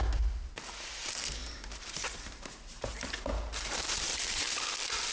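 Plastic bubble wrap rustling and crinkling as a package wrapped in it is handled, growing to a dense crackle about three and a half seconds in. A few dull thumps near the start.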